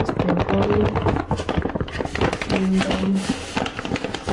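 Paper flour packet crinkling and rustling in quick crackles as flour is shaken out of it into a stainless steel mixing bowl.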